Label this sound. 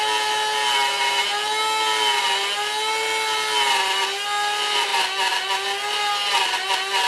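router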